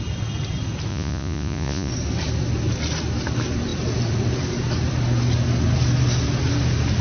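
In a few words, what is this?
engine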